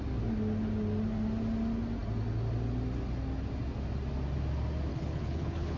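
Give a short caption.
Scania N230UD OmniCity double-deck bus's five-cylinder 9-litre diesel, heard from inside the passenger saloon, pulling away through its gears. The engine note climbs and drops back at each gear change.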